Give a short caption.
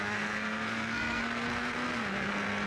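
Formula 4 race car engine running at high revs, heard from on board. The pitch stays level for long stretches and steps down at gear changes.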